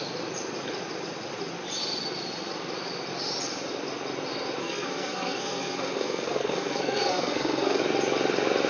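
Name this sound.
insects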